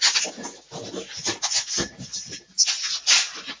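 Red 260 latex modelling balloons being twisted and rubbed by hand into loops, giving irregular short rubbery squeaks and creaks, the sharpest about three seconds in.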